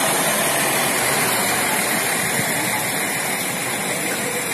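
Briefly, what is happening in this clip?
Diesel multiple-unit train running past close by along a station platform.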